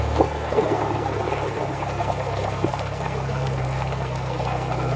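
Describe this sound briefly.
Steady running water of a stream, trickling and splashing.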